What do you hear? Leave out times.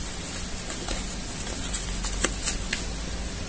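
Soft fabric rustling and scattered small ticks as a sewn, lined fabric dog boot is worked right side out by hand, over a faint steady low hum.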